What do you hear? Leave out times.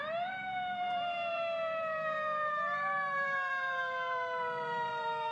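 Road traffic passing on a city street.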